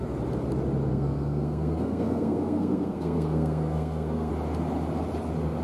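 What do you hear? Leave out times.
Double-stack intermodal freight train's well cars rolling along the track: a steady, loud low rumble with low humming tones that shift in pitch.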